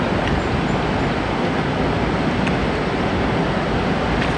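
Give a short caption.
Water pouring down a concrete dam spillway and churning in the pool below: a steady rushing noise.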